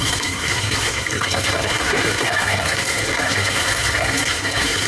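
A thin stream of boiling water poured from a kettle into a stainless steel sink drain, running steadily. The drain has just been cleared with baking soda and vinegar and takes the water freely.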